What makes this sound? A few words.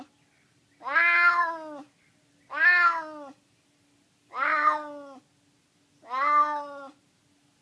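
cat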